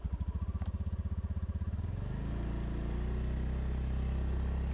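Vehicle engine running, with a fast even throb at first; about one and a half seconds in its pitch rises and it settles into a steadier drone, as when pulling away.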